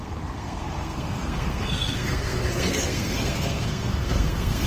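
Road traffic, motorbike and truck engines among it, growing louder as the vehicles approach.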